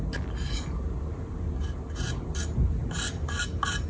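A thin metal blade scraping the rim and mold seam of a freshly cast cement planter: about eight short scrapes, the last few in quick succession.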